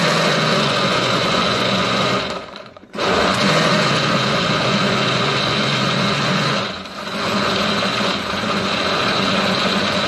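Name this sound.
blender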